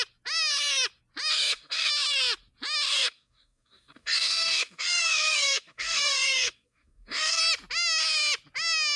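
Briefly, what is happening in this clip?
Animal calls.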